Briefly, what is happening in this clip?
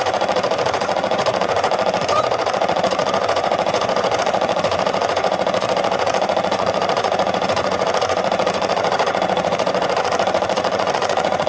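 Brother SE600 embroidery machine stitching a design, its needle running in a fast, steady rhythm.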